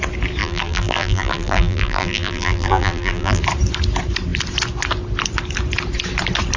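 Two kittens lapping milk from a metal bowl: many quick, irregular wet clicks of their tongues over a steady low hum. The sound stops abruptly near the end.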